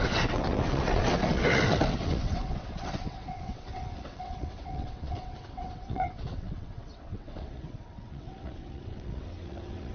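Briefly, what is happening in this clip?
Japanese level-crossing alarm bell ringing in a steady repeating tone while an electric train passes through.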